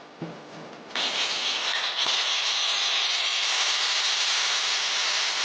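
Chopped shallots and garlic sizzling in hot oil in a wok, a steady hiss that starts suddenly about a second in. A single sharp knock, like the spatula against the pan, comes soon after the sizzling starts.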